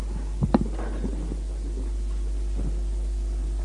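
Steady low electrical hum on an old tape recording of a room, with a quick pair of sharp knocks under a second in and faint scattered room noise.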